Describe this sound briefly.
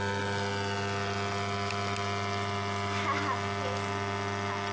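Steady mains hum buzzing from an active speaker hooked up to a DVD player that has no sound, with no program audio coming through.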